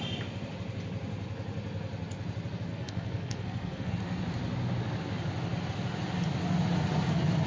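An engine idling steadily with a pulsing low rumble that grows louder near the end, with a few faint clicks over it.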